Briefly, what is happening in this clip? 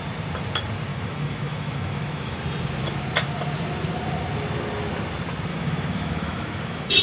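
Metal struck on metal while a Piaggio auto-rickshaw engine's crankshaft is being set in its crankcase.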